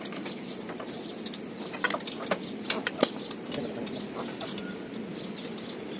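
Scattered light clicks and taps, the loudest a little after two and a half seconds in, as hands and tools work on a motorcycle engine, with short high chirps repeating behind them.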